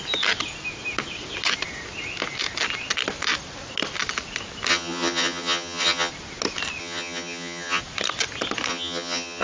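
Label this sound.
knife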